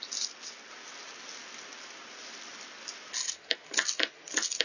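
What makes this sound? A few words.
knife chopping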